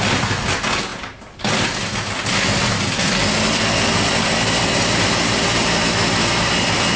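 Ninja blender motor running, blending a shake with banana and water. It cuts out for a moment about a second in, then starts again and runs steadily.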